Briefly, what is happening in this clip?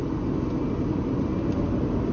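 Steady cabin noise of a Boeing 737 MAX 8 in flight, heard from inside the cabin: a low, even rumble of the CFM LEAP-1B engines and the airflow over the fuselage.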